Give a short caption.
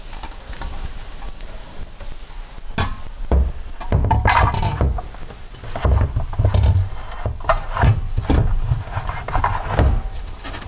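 Reverse-osmosis water storage tank being shuffled into place on a cabinet floor, with irregular knocks, scrapes and low thumps.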